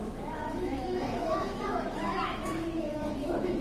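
Children's voices chattering together in a large hall, a steady murmur of overlapping speech.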